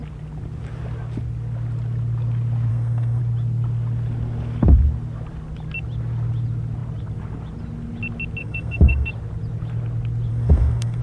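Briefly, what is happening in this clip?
Low, steady engine hum that swells and eases.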